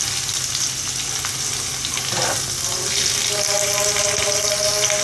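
Raw chicken wings sizzling and crackling in hot ghee with ginger-garlic paste in a nonstick frying pan. A faint steady tone joins about three seconds in.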